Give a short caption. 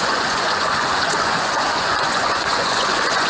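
A shallow rocky creek: water running steadily over stones and through a small cascade into clear pools.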